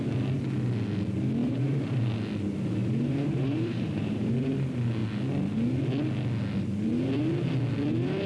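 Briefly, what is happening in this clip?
Racing car engines revving on the starting grid.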